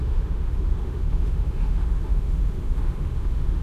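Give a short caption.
Car driving along a sealed road: a steady low rumble of engine and tyres, with a faint steady hum above it.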